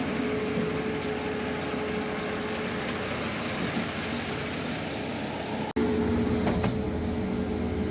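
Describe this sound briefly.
Diesel engine of a truck-mounted concrete boom pump running steadily under load.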